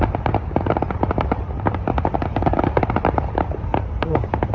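Fireworks display: a dense, continuous crackle of many small bursts popping in quick, irregular succession, several per second.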